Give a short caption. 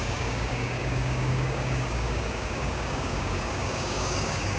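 An ambulance's European-style hi-lo two-tone siren.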